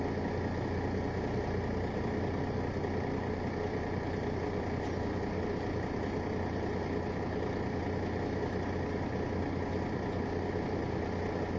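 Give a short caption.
A 2001 MCI D4000 coach's Detroit Diesel Series 60 engine running steadily.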